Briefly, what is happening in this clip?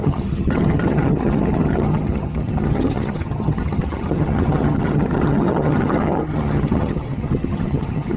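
Mountain bike rolling fast down a dirt trail: tyres crunching over packed dirt and dry leaves, with frequent knocks and rattles as the bike hits bumps, over a steady rush of wind on the microphone.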